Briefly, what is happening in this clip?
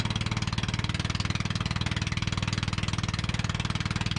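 Small outrigger fishing boat's engine running steadily while the boat is underway, a constant low hum with the hiss of water and wind along the hull.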